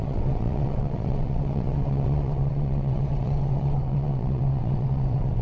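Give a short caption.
Mercedes C300's V6 with a Magnaflow X-pipe and mufflers droning through the cabin while cruising, over road noise.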